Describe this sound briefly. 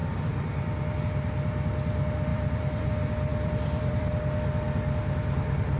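Pakistan Railways diesel-electric locomotive running with a steady low engine rumble as it slowly pulls the Millat Express out. The rumble grows louder as it nears.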